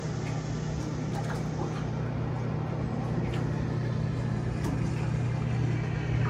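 Electric boat-lift motor and winch running with a steady low hum as it moves a ski boat on its cradle.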